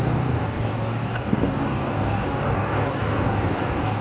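A steady low engine hum over outdoor background noise, with a short knock about one and a half seconds in.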